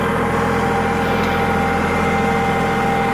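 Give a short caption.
Compact tractor with a front loader and backhoe, its engine running steadily as it works moving dirt.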